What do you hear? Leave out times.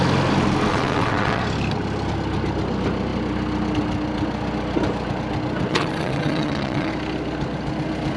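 Farmall M tractor's four-cylinder gasoline engine running steadily as the tractor is driven.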